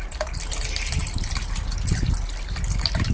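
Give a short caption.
Small submersible fountain pump jetting water up in a shallow tub, the water splashing and dripping back onto the surface in a steady patter.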